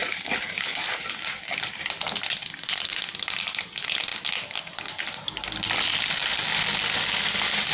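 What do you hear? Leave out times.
Chana dal and urad dal crackling in hot sesame oil in a kadai, stirred with a wooden spatula.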